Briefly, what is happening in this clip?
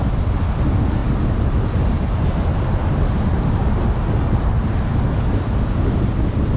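A car driving at steady speed: continuous road and wind noise with a deep rumble and no change in level.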